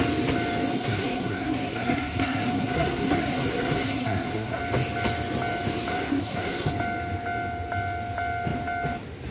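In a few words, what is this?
train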